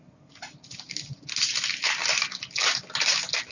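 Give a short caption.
Foil wrapper of an Upper Deck SP Authentic hockey card pack crinkling and tearing as it is opened by hand.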